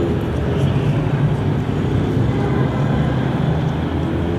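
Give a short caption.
City traffic: vehicle engines running and idling in a steady low rumble.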